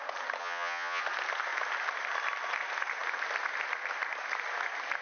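Audience applauding: dense, steady hand clapping that rises at the start and keeps going throughout.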